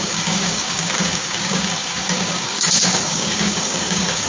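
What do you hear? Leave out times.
Car alternator converted to a brushless motor, driving a bicycle's rear wheel through a chain: a steady low hum with the hiss and rattle of the spinning chain and sprockets. Sharp clicks come now and then as the rear gears are changed.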